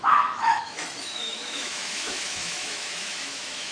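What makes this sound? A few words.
dog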